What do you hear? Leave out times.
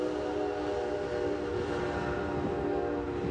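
Multi-chime air horn of a leading Amtrak P42DC diesel locomotive sounding long blasts.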